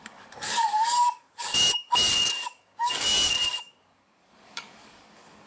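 Small brass steam whistle on a live-steam boiler blown in four blasts: a longer first blast whose pitch sags slightly, a very short second, then two longer ones, each a shrill tone over loud steam hiss.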